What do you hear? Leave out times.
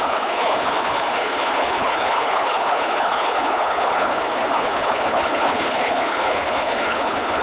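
Long freight train of fuel tank wagons rolling past at speed: a steady, loud rushing of steel wheels on rail.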